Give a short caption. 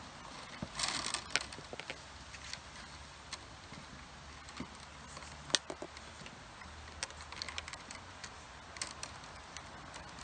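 Soaked buff willow rods clicking and creaking against one another as they are woven by hand, in scattered small ticks.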